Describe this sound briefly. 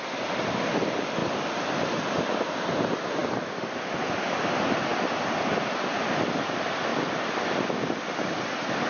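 Ocean surf: waves breaking and washing in as a steady, continuous rush of water.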